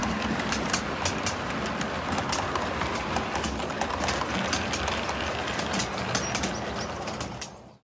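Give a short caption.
Model train of coaches rolling along layout track: a steady rumble with rapid irregular clicks of wheels over the rail joints.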